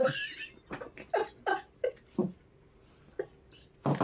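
A woman laughing in short, separate bursts, stifled behind her hand, with a louder burst of laughter near the end.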